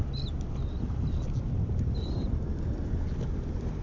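Steady low rumble of wind buffeting the microphone, mixed with the run of boat outboard motors, and several short high squeaks over it.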